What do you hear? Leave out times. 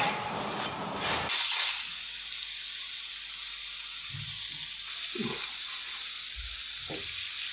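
Boiling hot-bluing bath sizzling and bubbling in a metal pan around the hung revolver frame, with lots of sharp crackles.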